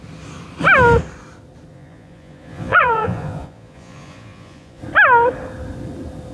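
Male cheetah calling: three short yelping calls about two seconds apart, each sliding down in pitch. It is the cheetah's long-distance contact call; he is a lone male who has lost his coalition partner.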